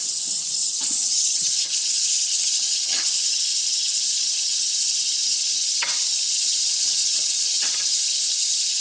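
Mojave rattlesnake rattling its tail in a continuous high-pitched buzz, the defensive warning of an agitated rattlesnake. A few faint clicks sound through it.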